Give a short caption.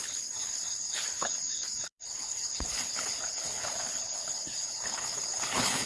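A steady, high-pitched chorus of insects.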